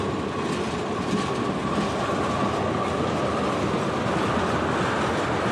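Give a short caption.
Tank cars of a CSX manifest freight train rolling past at close range: steel wheels clattering over the rail joints in an irregular clickety-clack.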